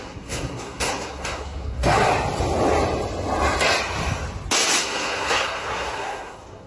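A length of old rusted sheet-metal roof gutter is heaved off the roof, scraping and rattling, then crashes onto the pavement below with two sharp metallic bangs about three and a half and four and a half seconds in. The second bang is the louder.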